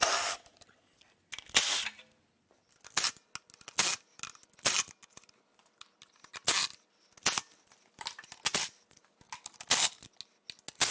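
A ratchet wrench working bolts on the intake manifold of an engine: about a dozen short, sharp bursts of clicking at uneven intervals.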